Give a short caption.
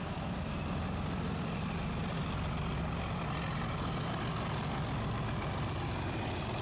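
Two British Rail Class 37 diesel locomotives passing while working hard under power ("thrash"). Their English Electric V12 engines run loud and deep.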